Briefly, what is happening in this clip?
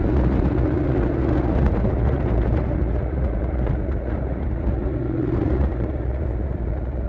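Honda NC700's parallel-twin engine running while the motorcycle rides a dirt track.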